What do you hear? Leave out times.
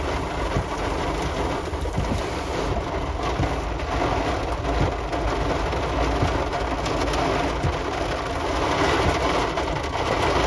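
Heavy storm rain pouring down as a dense, steady patter of drops, with a constant low rumble underneath.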